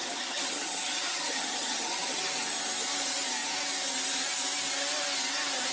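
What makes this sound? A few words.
rotary sander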